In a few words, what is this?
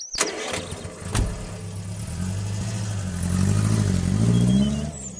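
car engine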